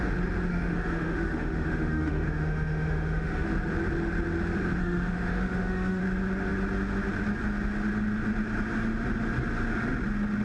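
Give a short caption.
Onboard sound of an open-cockpit sports racing car's engine pulling hard at high revs, around 6,000–6,800 rpm, with steady wind rush.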